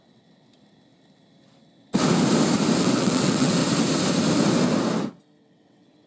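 Hot air balloon's propane burner firing in one blast of about three seconds, a loud steady rushing hiss that starts and cuts off abruptly.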